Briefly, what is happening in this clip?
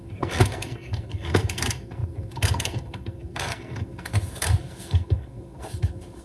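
Irregular light plastic clicks and taps as the clear plastic bean hopper and lid of a Bodum Bistro electric burr grinder are handled and fitted onto the grinder.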